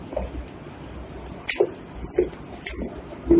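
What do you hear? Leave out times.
Flour and water being mixed by hand into chapati dough in a stainless steel bowl: irregular knocks and scrapes of the hand against the steel, with short hissy rustles of the dry, crumbly dough.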